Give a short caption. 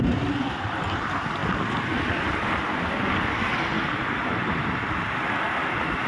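Steady road traffic noise from a busy city road, with wind on the microphone.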